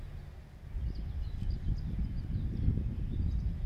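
Wind buffeting the microphone as an uneven low rumble, dipping just before half a second in and then louder, with faint bird chirps above it.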